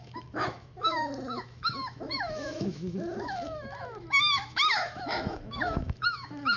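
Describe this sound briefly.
A litter of three-week-old Goldendoodle puppies whining and yipping, with many short, high-pitched cries that slide up and down and overlap one another.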